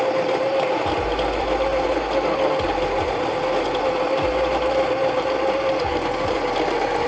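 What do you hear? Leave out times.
Baratza Encore ESP burr grinder running, grinding espresso beans into its dosing cup with a steady motor hum at an even level.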